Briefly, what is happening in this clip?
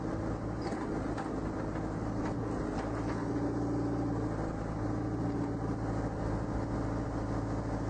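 1974 Hymac 570 excavator's diesel engine running steadily under digging load, heard from the cab, with a few faint knocks from the digging gear.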